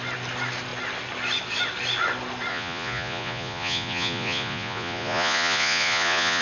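Birds calling outdoors in short repeated chirps, over a steady low hum. About five seconds in, a much louder steady whooshing noise with a thin whine comes in and covers them.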